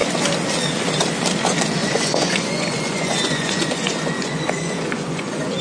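Wooden hand masher (mathu) churning cooked toor dal and drumstick leaves in a clay pot: soft squelching with scattered light clicks of the masher against the pot.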